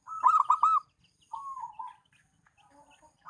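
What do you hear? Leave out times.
Zebra dove (perkutut) cooing.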